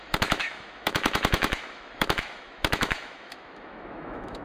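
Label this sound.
submachine gun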